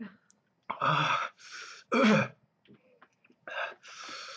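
A man coughing and clearing his throat in a run of short harsh bursts, the loudest a little after two seconds in: a reaction to the burn of a ghost chili pepper (bhut jolokia) in his mouth and throat.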